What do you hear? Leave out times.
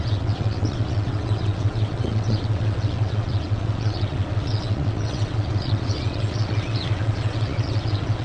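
Deep, steady throbbing of a large ship's engines, a fast even pulse that does not change, with many short bird chirps over it.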